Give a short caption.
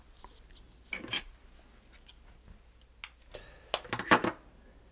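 Handling noise from a pair of budget wireless earbuds and their case.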